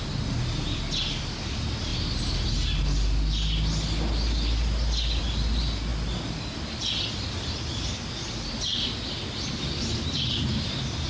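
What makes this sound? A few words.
cat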